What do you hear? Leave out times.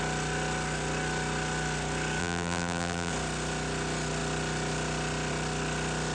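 Small engine of a County Line hydraulic log splitter running steadily at constant speed, with no change in load.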